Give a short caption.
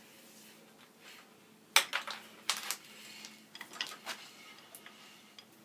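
Ridgid 00-R ratcheting hand pipe threader being backed off a freshly threaded black iron pipe: scattered metal clicks and clanks from the ratchet and handle.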